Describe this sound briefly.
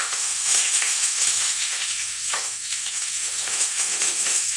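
Eggplant slices frying in hot oil in a frying pan.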